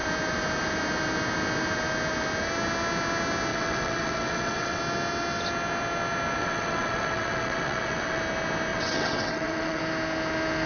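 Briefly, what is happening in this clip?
Electric motor and propeller of an RC Drifter ultralight model plane, heard through its onboard camera in flight: a steady whine over rushing air.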